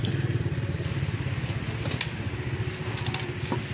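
A small engine idling with a steady, rapid low putter that eases off slightly, with a couple of light clicks over it.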